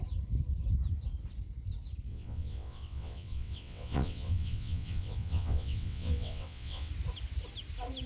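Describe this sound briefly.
Chickens clucking.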